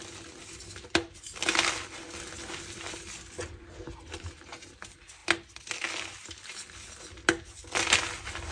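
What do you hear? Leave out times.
Crunchy slices of gym chalk being crushed.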